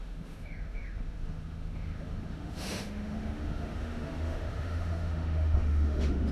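A motor vehicle's engine running close by, a low steady drone that grows louder toward the end, with a short burst of hiss about two and a half seconds in.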